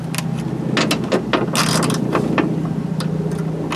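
Plastic vapor barrier sheet being peeled off the inner door panel, pulling free of its sticky sealant with a run of crackles and clicks and longer rustles about one and a half seconds in and near the end, over a low steady hum.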